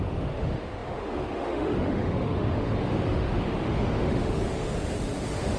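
Heavy ocean surf breaking and washing over a sandstone rock ledge, swelling in the second half, with wind buffeting the microphone.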